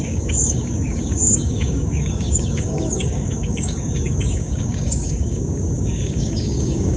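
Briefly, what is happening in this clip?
Sparrows chirping in many short calls throughout, over a steady high-pitched insect drone and a low background rumble.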